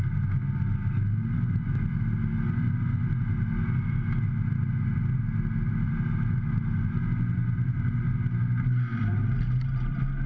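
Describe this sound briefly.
Track-prepped BMW E30's engine heard from inside the cabin during a hard autocross run, running loud and steady with its pitch rising and falling as the car accelerates and slows through the course.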